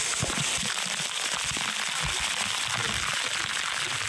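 Waterfall water pouring straight onto the camera, a dense crackling spatter of water hitting the microphone, with irregular low thumps.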